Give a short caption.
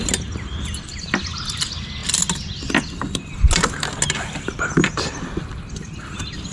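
Irregular knocks, taps and clicks on a plastic kayak: a just-landed smallmouth bass and fishing gear being handled on the deck while the hook is worked out with pliers.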